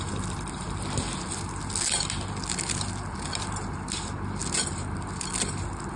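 Kitchen scissors cutting through a bundle of dry rice vermicelli: a scattered series of faint, crisp snips and crackles as the stiff noodles break, about half a dozen over several seconds.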